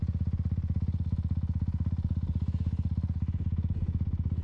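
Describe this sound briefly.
450cc four-stroke dirt bike engine running steadily at low revs, an even rapid thumping that neither rises nor falls.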